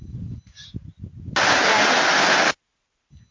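Low, uneven rumbling noise on a voice-call microphone, then a loud burst of hiss lasting about a second that starts and cuts off sharply.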